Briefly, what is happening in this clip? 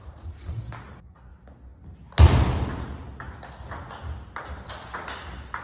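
Table tennis rally: the ball clicking in quick succession off the rackets and the table.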